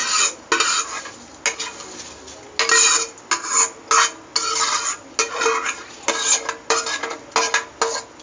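A metal spoon scraping roasted vermicelli out of a non-stick kadai into a pot of hot water: many quick scrapes and knocks against the pan in an uneven rhythm, each with a short metallic ring.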